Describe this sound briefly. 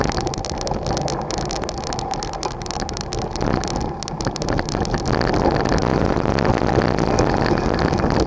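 Mountain bike riding over loose, rocky gravel, heard through a camera mounted on the bike: continuous tyre rolling noise with constant rattling and knocking of the bike and mount.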